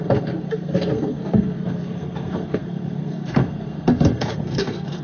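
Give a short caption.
A spatula scraping and tapping against a mixing bowl and a metal baking pan while cream is spread over fruit.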